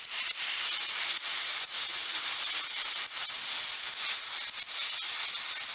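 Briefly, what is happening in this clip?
Oxy-acetylene torch flame hissing steadily as it melts a piece of rock.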